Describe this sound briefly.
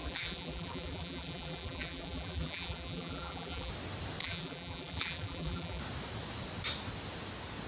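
Bonsai scissors snipping leafy shoots off a bald cypress.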